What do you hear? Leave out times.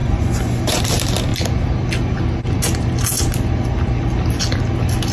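Crisp broasted chicken being eaten: scattered short, sharp crunches and crackles, bunched in two quick clusters, over a low steady hum.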